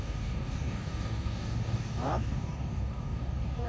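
Steady low rumble of a small car's engine and road noise, heard from inside the cabin while riding in a taxi.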